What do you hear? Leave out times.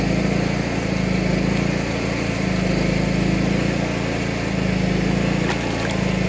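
A motor running steadily, its hum throbbing slowly and evenly, with water sloshing and splashing in a basin as a small dog is washed in it.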